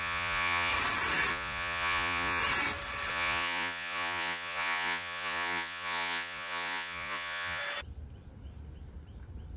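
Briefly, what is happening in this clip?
A tool cutting into a homemade beyblade part.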